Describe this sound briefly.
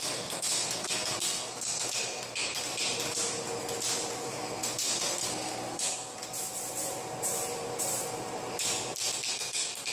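Aerosol spray paint can being sprayed in many short bursts, each a brief hiss, in irregular runs.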